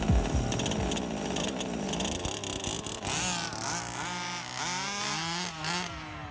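Two 1/5-scale gas RC Baja buggies' small two-stroke engines revving hard as they race off together, their pitches rising and falling over each other and fading as the buggies pull away.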